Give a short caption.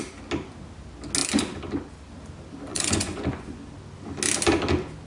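Ratchet head of a torque wrench clicking in short strokes as conrod cap nuts are tightened toward their 23 ft-lb torque.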